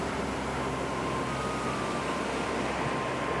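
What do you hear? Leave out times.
Ocean surf.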